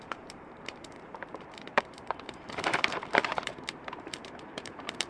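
Plastic bag of shredded mozzarella crinkling as the cheese is shaken out of it by hand, with a busier run of crinkles about two and a half seconds in.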